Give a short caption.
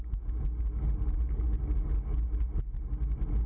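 Wind buffeting a GoPro Hero 3's microphone on a moving bicycle: a loud, steady, low rumble with road noise and frequent small knocks from bumps.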